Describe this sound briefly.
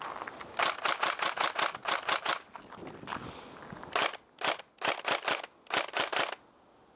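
Tokyo Marui Next Gen G36K electric airsoft rifle firing.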